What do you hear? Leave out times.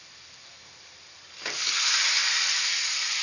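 Sliced onions sizzling in hot oil in a pan as a spatula stirs them, with small scraping clicks.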